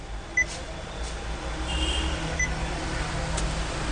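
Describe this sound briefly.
Touch-feedback beeps from an aftermarket Android touchscreen car stereo as its screen is tapped: three short high beeps.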